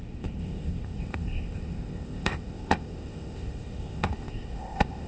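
Small sharp clicks and taps of a miniature vase being set down and shifted on a tiny toy kitchen countertop, about six in all, the two loudest near the middle and about five seconds in.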